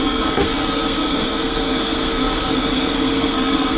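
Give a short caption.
TIG welding arc on titanium coupons fed with ERTi-2 filler rod: a steady electrical hum with a faint hiss, even throughout.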